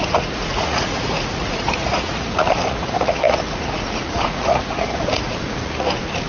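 Minelab GPX 5000 metal detector with a small Sadie coil giving short, faint target signals as the coil is swept back and forth over dug soil, pinpointing a shallow target, with a few light clicks of the coil brushing dirt and twigs.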